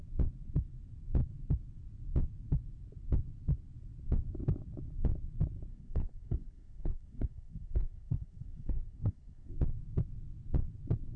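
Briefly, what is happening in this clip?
A person's heartbeat on waking: a steady, even beat of low thuds over a constant low hum.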